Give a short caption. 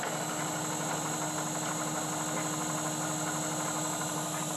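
DIY CNC-converted milling machine at work: spindle running and stepper motors driving the axes, a steady mechanical whir with held tones.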